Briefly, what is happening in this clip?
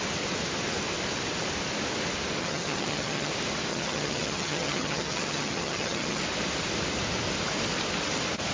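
Floodwater pouring over a mill dam and churning in the whitewater below it: a steady, unbroken rush of falling water.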